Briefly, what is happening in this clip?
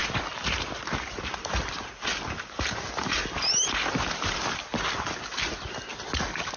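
Hiking boots stepping along a wet, rocky trail: a steady walking run of footfalls with sharp knocks of soles on stone.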